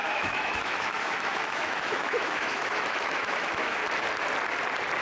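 A large crowd applauding steadily, a dense even clapping that keeps up throughout.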